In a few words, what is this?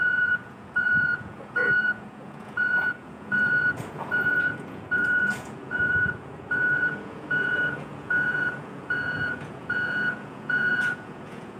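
reversing alarm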